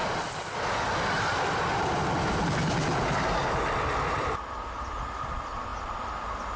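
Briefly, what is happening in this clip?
Long freight train of enclosed double-deck car-carrier wagons rolling past close by, with steady loud wheel-on-rail rumble and clickety-clack.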